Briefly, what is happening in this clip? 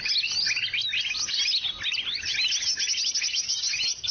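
Dense, unbroken chorus of many overlapping bird chirps and twitters.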